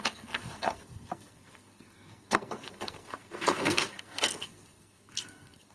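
Strings of wooden beads and segmented rods of a ritual flail clicking and rattling against each other as it is handled and lifted. The clicks are irregular, in short clusters, the loudest at the start and about three and a half seconds in.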